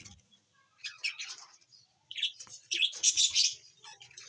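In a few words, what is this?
budgerigar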